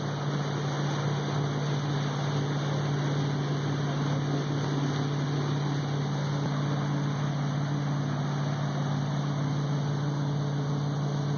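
Motorboat engine running steadily at cruising speed, a constant low drone, with water rushing and splashing along the hull.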